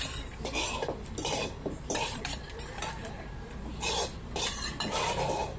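Metal spoons scraping and clinking against a small stainless steel pot and ceramic dishes as food is scooped out, in repeated, irregular strokes.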